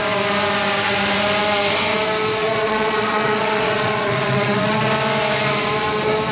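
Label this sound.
drone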